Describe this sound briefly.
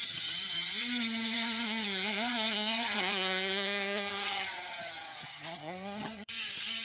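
Small youth motocross dirt bike engine revving, its pitch climbing and dropping again and again as the rider works the throttle and shifts through the gears.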